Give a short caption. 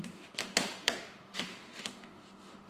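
Irregular clicks and crinkles of vinyl tint film being stretched, pressed and tucked by hand around a car taillight lens, with a few dull thumps.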